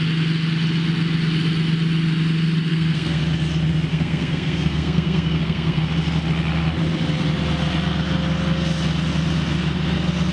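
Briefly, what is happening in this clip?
John Deere 8330 tractor's six-cylinder diesel engine running steadily under load, pulling a Schuitemaker Rapide 3000 loader wagon as its pickup gathers grass. The low drone shifts abruptly in pitch and level several times.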